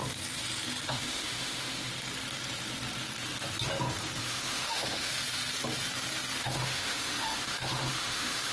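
Pork belly, green beans, cabbage and wood ear mushrooms sizzling as they are stir-fried in a wok, with a metal ladle scraping through them and knocking sharply against the wok about six times at uneven intervals.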